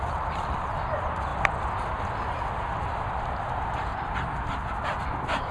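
A dog panting close by as it moves about on grass, over a low rumble of wind on the microphone, with a few light clicks.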